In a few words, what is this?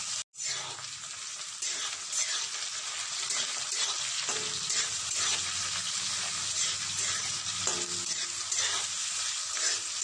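frying food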